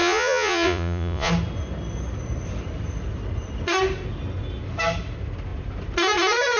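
Bus horn sounding in a pattern: a longer blast whose pitch rises and falls, three short toots, then another long rising-and-falling blast near the end. A steady engine and road rumble runs underneath.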